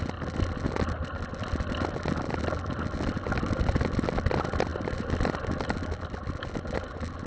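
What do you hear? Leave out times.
Mountain bike rolling over a gravel trail: tyres crunching on stones and the bike rattling over bumps, over a steady low wind rumble on a bike-mounted camera's microphone.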